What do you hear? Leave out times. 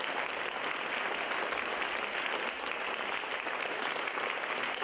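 Theatre audience applauding steadily, a dense even patter of many hands clapping.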